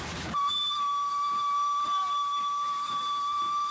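Steam whistle of WP-class 4-6-2 steam locomotive 7161, heard up close from the cab: a loud hiss, then about half a second in one long, steady, high-pitched blast.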